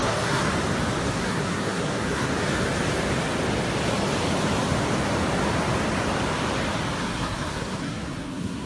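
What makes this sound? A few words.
ocean waves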